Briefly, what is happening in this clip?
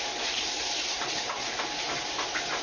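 A couple of brief faint knocks.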